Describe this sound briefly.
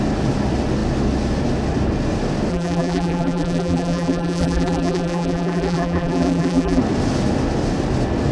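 Steady drone of a car driving on a wet highway, heard inside the cabin: tyres on wet pavement and engine hum, with rain and wind against the car.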